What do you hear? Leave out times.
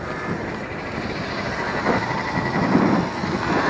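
Electric scooter riding along a road in traffic: steady wind rushing on the microphone with road and traffic noise.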